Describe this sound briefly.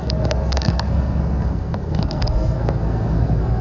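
Inside a city bus.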